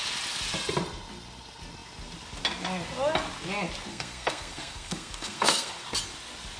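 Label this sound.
frying pan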